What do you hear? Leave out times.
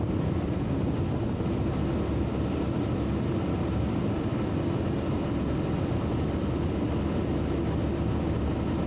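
NABI 45C-LFW transit bus under way, heard from inside the cabin: a steady rumble of engine and road noise.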